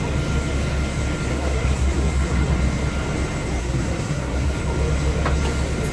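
NovaBUS LFS city bus idling at a stop, heard from inside the cabin: a steady low engine drone with a thin, steady whine above it.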